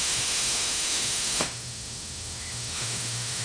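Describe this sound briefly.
CNC plasma cutter torch hissing steadily as it cuts thin 6061 aluminium sheet, over a low steady hum.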